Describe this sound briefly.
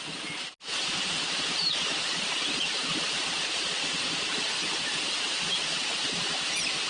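Outdoor ambience: a steady high-pitched hiss with scattered short bird chirps, and a few light knocks of a knife on a wooden chopping board.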